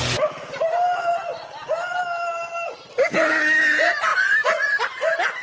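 High-pitched laughing and shrieking: a few long held cries, then quicker, choppier bursts from about three seconds in.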